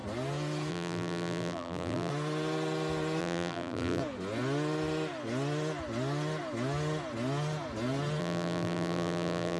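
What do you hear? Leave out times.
Dirt bike engine revved hard and held at high revs.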